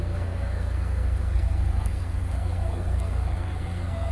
Gangdong Rd., Wanli Dist., New Taipei City - Fishing port